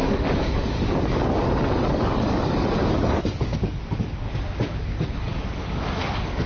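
Passenger coaches of an express train running at speed, heard from an open doorway: a steady rumble of wheels on the rails with clickety-clack. It softens slightly about three and a half seconds in.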